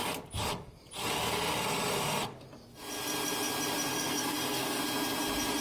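Milwaukee Fuel cordless drill boring out a hole in a motorhome's metal frame rail, opening it up to half an inch. It comes in three short bursts, then runs steadily from about three seconds in.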